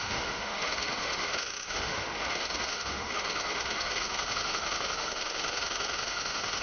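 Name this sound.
tractor engine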